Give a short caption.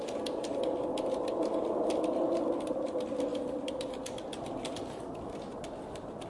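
Continuous typing on computer keyboards, a dense patter of key clicks, over a low murky drone that swells and fades several times.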